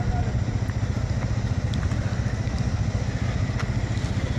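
Steady low engine drone and road noise from the moving vehicle the recording is made from.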